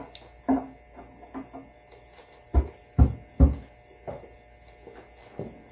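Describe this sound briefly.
Hand wrench clicking and knocking on metal while loosening an engine's oil pan bolts, in irregular taps and clinks.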